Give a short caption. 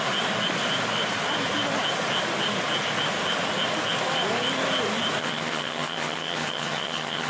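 Frogs calling over the steady flow of a small stream: a few short low croaks now and then, and a high, rapidly pulsing trill throughout.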